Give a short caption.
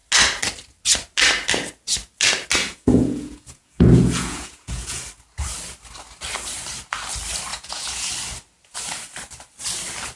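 A deck of tarot cards being shuffled by hand.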